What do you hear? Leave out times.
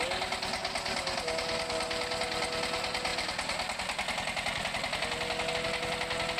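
Stationary diesel engine driving a generator, running steadily with a rapid, even firing beat. It is running a little below rated speed, the generator putting out about 41 to 48 Hz. Over it, a few thin tones shift up and down in pitch several times.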